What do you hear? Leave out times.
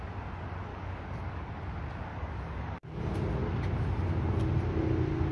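Outdoor road traffic noise, a steady rumble.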